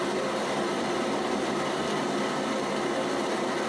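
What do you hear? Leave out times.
A small electric motor running steadily, a constant machine hum with several steady tones.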